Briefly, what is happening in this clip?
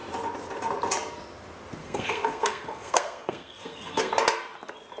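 Irregular metallic clinks, knocks and rattles as the sheet-metal cover of an MMA-120A inverter welder is worked loose and lifted off its case.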